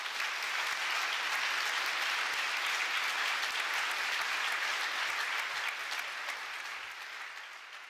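A large seated audience applauding steadily, the clapping thinning out and fading near the end.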